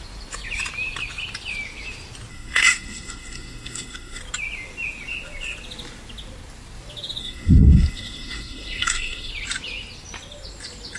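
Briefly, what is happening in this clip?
Small clicks and taps of lamp parts being handled and fitted together as the lamp is reassembled.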